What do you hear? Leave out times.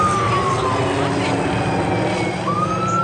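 Police car siren in wail mode: the pitch sweeps up, holds high.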